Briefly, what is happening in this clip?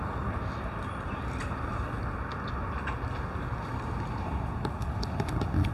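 Wind buffeting the microphone in a steady rumble.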